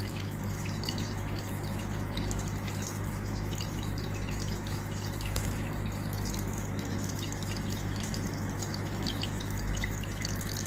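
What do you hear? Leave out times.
Hang-on-back aquarium filter's outflow spilling a thin stream of water into the tank: a steady splashing trickle with small scattered drips, over a low steady hum.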